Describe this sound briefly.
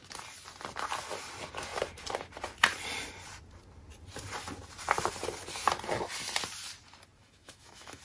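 Stickers being peeled one after another off a glossy sticker sheet and pressed onto a paper magazine page, with the sheet crinkling as it is handled. The sounds are faint short rips and crackles, coming on and off with brief pauses.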